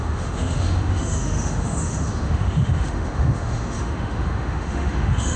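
Birds calling in the trees: a few short, high, falling chirps over a steady low rumble.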